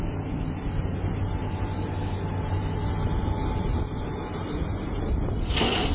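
Kobelco SK380HD excavator's diesel engine running steadily under load as the machine digs and swings. Near the end a bucketload of rock pours into the dump truck's body with a loud rushing rattle.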